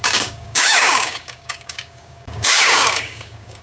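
A ratchet backing out the bolts that hold the lawn mower engine's cover, in two short whirring bursts with faint clicks between them.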